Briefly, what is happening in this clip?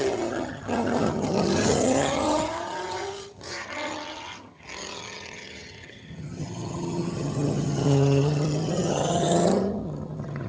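Loud exhaust of a 2003 Corvette Z06's 5.7-litre LS6 V8, cammed, with the cats and mufflers deleted, being driven hard.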